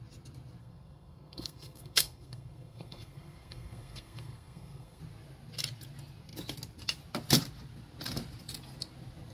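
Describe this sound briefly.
Diecast and plastic toy trucks clicking and clattering against each other and against a plastic tub as they are picked out and handled, in irregular sharp knocks. A steady low hum runs underneath.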